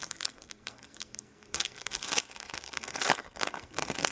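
Foil wrapper of a 2012 Bowman Draft Picks and Prospects card pack being torn open and crinkled off the cards by hand, in a run of irregular crackly rustles, loudest a couple of seconds in and again past the three-second mark.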